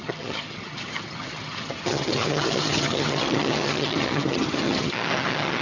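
Rubber inflatable dinghy dragged over a pebble beach: crunching and scraping of stones, denser and louder from about one and a half seconds in. About four and a half seconds in it cuts suddenly to a steady hiss of wind on the microphone.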